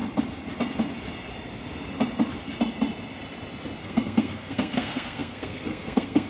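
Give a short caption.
Wheels of a long freight train's container wagons clattering over rail joints as they pass: sharp knocks in regular repeating groups over a steady rolling rumble.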